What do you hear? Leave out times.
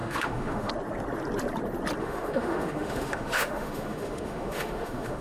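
Steady, muffled underwater water ambience, with a few faint clicks.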